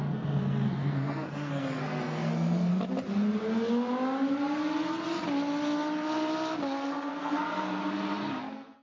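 Lamborghini Gallardo Reiter GT3's V10 engine running at steady revs for about three seconds, then accelerating hard out of a corner, its pitch climbing steadily with small steps through the rest. The sound cuts off about eight and a half seconds in.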